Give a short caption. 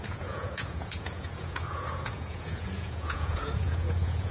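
Steady high chirring of meadow insects, with scattered sharp clicks of trekking poles and footsteps on the trail.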